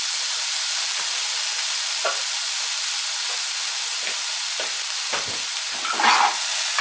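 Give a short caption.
Cubed zucchini sizzling in hot oil in a frying pan, stirred with chopsticks.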